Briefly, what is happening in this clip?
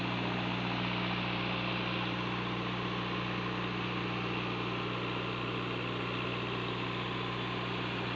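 495 G four-cylinder diesel engine running steadily at a constant speed on a test stand, with no revving.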